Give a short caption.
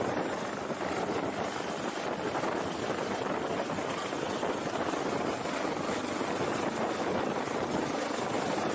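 Helicopter running at full power as it lifts off and climbs away.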